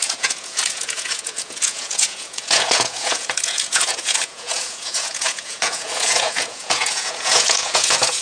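Plastic shrink-wrap around a new cylinder head gasket crinkling as it is cut open with scissors and handled, an irregular crackling that gets louder about two and a half seconds in.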